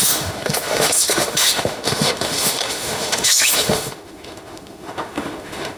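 Polystyrene foam packing shell squeaking and scraping as it is prised apart and the top half lifted off, with a short squeal at the start; the rubbing and creaking stop about four seconds in.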